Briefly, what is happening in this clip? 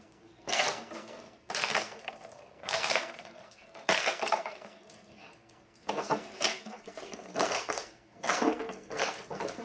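Empty plastic bottle crackling and crunching in irregular bursts as a small dog bites and squeezes it.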